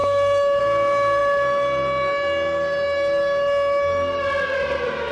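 Civil defense siren holding one steady high tone, then falling in pitch near the end as it winds down, with low sustained notes underneath.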